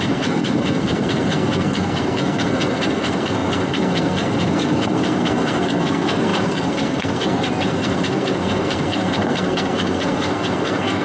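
An engine idling steadily under a steady hiss, with one sharp click about six and a half seconds in.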